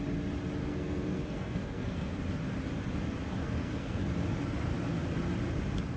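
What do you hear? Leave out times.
Car engines at full throttle in a street race.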